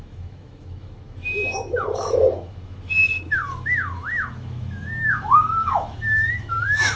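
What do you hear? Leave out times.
Common hill myna giving a string of short sliding whistles that swoop up and down.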